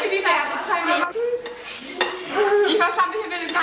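Forks and spoons clinking and scraping against dinner plates at a meal, with a few sharp clinks among them. Several children's voices talk over it.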